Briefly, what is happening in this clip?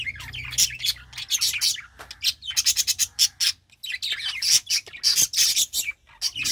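Budgerigars chattering and warbling.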